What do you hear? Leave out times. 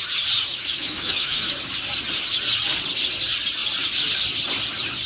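Many small birds chirping continuously in a dense chatter.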